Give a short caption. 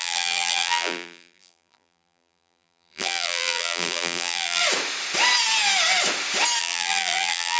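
Small handheld cut-off tool with a thin abrasive wheel cutting and notching a steel bar, in four long runs with short pauses between. Its high whine sags and wavers in pitch as the wheel bites into the metal.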